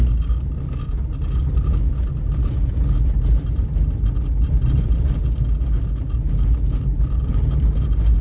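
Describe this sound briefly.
A car driving over a cobblestone street, heard from inside the cabin: a steady low rumble of the tyres on the stones, with many small knocks and rattles all through.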